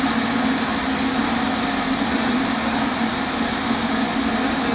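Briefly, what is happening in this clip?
Electric kettle heating water, a loud steady rushing hum with no change in pitch or level.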